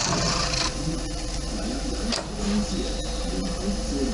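Gouge cutting a spinning wet cherry-wood bowl blank on a wood lathe: a loud hiss of peeling shavings that stops about a second in. The lathe keeps running with a steady hum, and a single sharp click comes a little past two seconds in.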